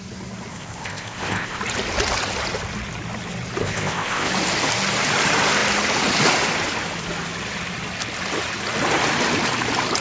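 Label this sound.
water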